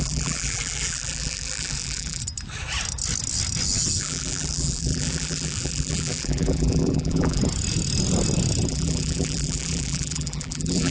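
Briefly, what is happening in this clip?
Spinning reel being worked under heavy load while fighting a large taimen that holds its ground, over a steady low rush.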